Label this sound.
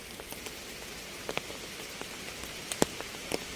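rain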